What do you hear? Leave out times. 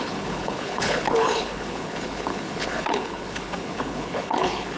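Tennis ball struck back and forth by racquets on a hard court in a long baseline rally.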